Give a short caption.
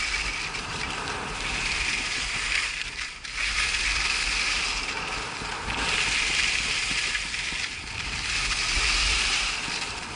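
Skis carving down hard-packed groomed snow.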